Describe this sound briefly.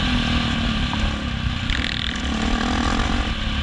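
450cc four-stroke motocross bike ridden hard on a dirt track, the engine revving up and down between gears, with wind rush on the helmet-mounted microphone.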